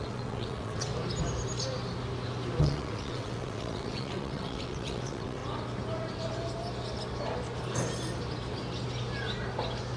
mono-atmo-smkh60
mono fisherman village
fisherman, village, mono